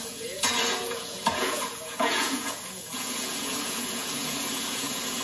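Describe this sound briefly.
A metal ladle stirring and scraping chicken curry in a large cooking pot.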